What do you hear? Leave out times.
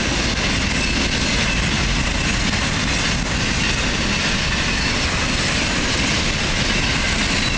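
A high-speed BNSF intermodal freight train of semi-trailers on flatcars passes close by. Its steel wheels on the rails make a loud, steady rush and rumble.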